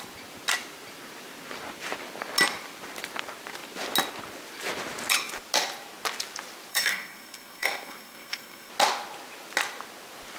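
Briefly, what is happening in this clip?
A hatchet striking a tree trunk over and over.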